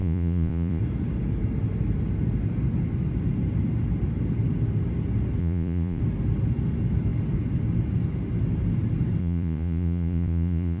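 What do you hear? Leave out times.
Steady cabin roar of a Boeing 737-800 airliner in flight on approach, its CFM56-7B turbofan engines and the airflow over the fuselage heard from a window seat over the wing.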